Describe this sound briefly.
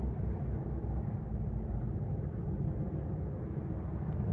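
John Deere 7200 tractor's six-cylinder turbo diesel engine idling steadily.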